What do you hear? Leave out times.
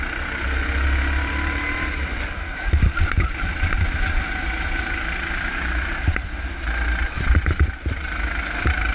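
Go-kart engine heard from the kart itself, revving up and falling back again and again as the kart takes the corners, with several sharp thumps along the way.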